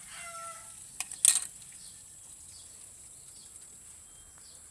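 Two sharp clicks, the second louder, about one and a half seconds in, from the freshly removed metal radiator cap being handled. Just before them comes a short pitched animal call, then only a faint low background hum.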